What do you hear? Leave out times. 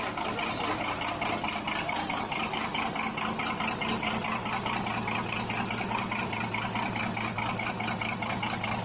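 Engine of a small narrow-gauge locomotive running steadily as it pulls along the track, heard close to its upright exhaust pipe, with rapid, even exhaust pulses.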